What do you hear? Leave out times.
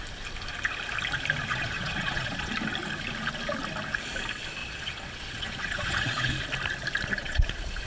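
Muffled underwater sound of a swimming pool heard through a camera housing: water moving.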